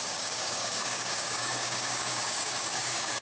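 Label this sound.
truck engine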